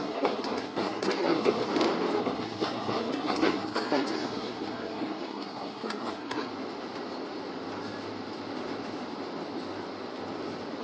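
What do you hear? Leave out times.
Express train coaches rolling along the track, heard from on board: a steady rumble with wheels clattering over rail joints. The clatter grows louder and busier.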